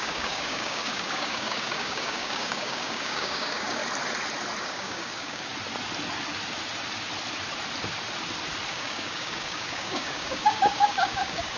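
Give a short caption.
Mountain stream running over granite boulders: a steady rushing of water.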